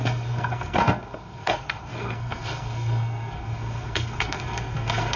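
Footsteps on paving slabs and a series of sharp knocks and clunks from a Henry vacuum cleaner's plastic body being handled, the loudest about a second in, with a low steady hum underneath.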